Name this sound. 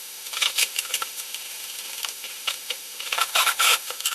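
parts handling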